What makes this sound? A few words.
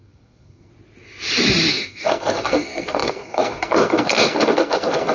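plastic packaging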